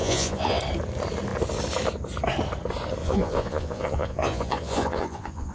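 Wooden spoon stirring whole chicken in a steel pot of hot broth, with irregular scrapes and knocks against the pot.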